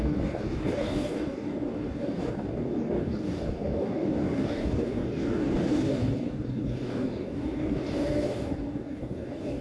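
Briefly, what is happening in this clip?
Double-stack intermodal freight cars rolling past close by: a steady rumble of steel wheels on rail with a continuous droning tone, and a few clanks now and then.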